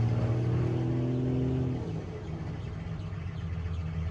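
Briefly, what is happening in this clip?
Heavy truck engines running and revving, their pitch rising and falling under load.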